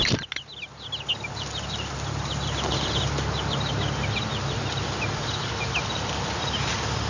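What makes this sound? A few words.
chick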